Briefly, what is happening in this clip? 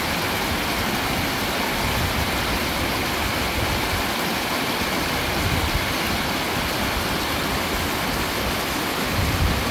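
Glacial meltwater stream running over rocks in a steady, even rush, with low rumbles of wind on the microphone now and then.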